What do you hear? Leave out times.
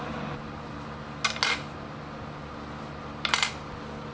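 Thin steel grilling skewers clinking sharply several times as they are worked out of salt-grilled cod milt on a wooden board, over a steady kitchen hum.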